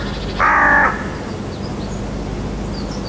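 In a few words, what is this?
crow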